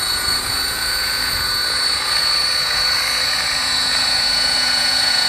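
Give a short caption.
Align T-Rex 500 electric RC helicopter's motor and rotor whine, holding a steady high pitch.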